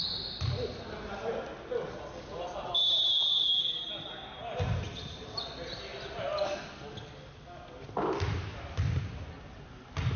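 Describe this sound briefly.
A basketball bouncing on a hardwood gym floor.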